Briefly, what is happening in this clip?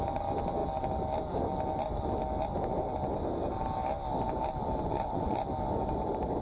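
Two-stroke motorized-bicycle kit engine (80cc class, 49 mm cylinder) running under way, its pitch wavering up and down with the throttle, over a low wind rumble on the microphone. The engine is on a doubled base gasket, which the owner says cost it power.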